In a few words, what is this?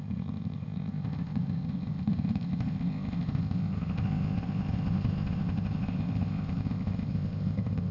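ATV engine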